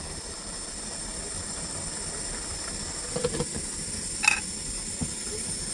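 Steady hiss of steam rising from a boiling pot. A metal pot lid clatters as it is set back on about three seconds in, followed by a sharp metallic clink about a second later.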